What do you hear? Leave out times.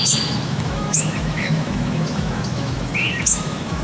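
Birds singing.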